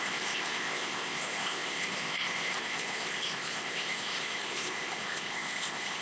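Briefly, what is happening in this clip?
Steady background din at a market stall.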